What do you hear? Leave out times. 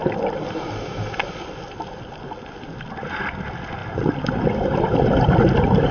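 Scuba diver breathing through a regulator underwater.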